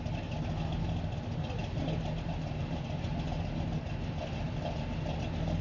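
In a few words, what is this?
car engine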